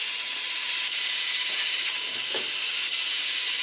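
Tiny servos in a Delta Ray One RC plane whirring and ticking about once a second as they slowly move the wing's control surfaces up and down, the sign that its GPS module is still searching for satellites.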